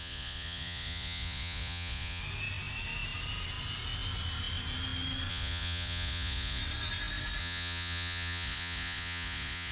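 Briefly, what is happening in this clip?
Airliner jet engines spooling up for takeoff.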